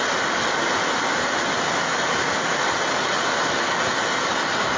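MAPP gas torch burning with a steady hiss.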